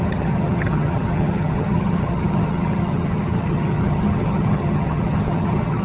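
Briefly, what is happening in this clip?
MARC 7700-series passenger coaches rolling past on the rails with a steady rumble, over a constant low drone of diesel locomotive engine.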